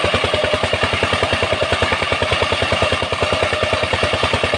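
Power tiller's single-cylinder diesel engine running steadily under load, driving a home-made water pump, with even exhaust beats about a dozen a second. Water gushing and splashing from the pump outlet hisses beneath it.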